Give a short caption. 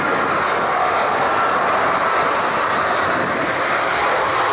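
Airbus A330-200's twin jet engines at takeoff thrust.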